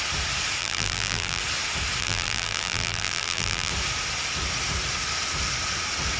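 Heavy rain and hail pouring down onto a street, a loud, steady hiss with a low rumble underneath.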